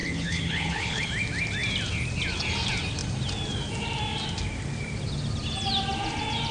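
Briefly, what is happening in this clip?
Outdoor ambience of several small birds singing and chirping.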